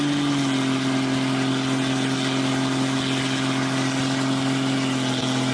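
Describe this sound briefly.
Dodge Ram 2500 pickup doing a burnout. The engine is held at steady high revs, its pitch briefly wavering a few times, over the hiss of the spinning rear tyres.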